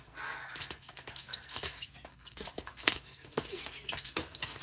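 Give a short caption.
Boxing gloves landing punches in quick, irregular smacks during a sparring scuffle.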